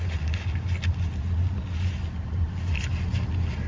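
Steady low hum of a car, heard from inside its cabin, with faint soft rustles over it.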